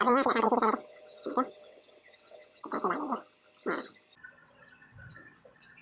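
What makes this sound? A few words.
voice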